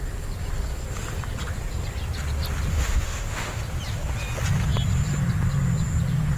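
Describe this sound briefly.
Outdoor field ambience: wind rumble on the microphone with scattered light clicks and rustles of footsteps and hands in grass and leafy weeds.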